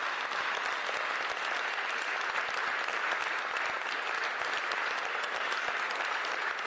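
Audience applauding steadily, a dense even clapping, with a short whoop right at the start.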